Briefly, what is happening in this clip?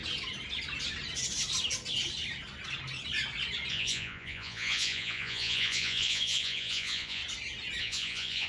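A flock of budgerigars chattering and chirping, many birds at once in a dense, unbroken chorus.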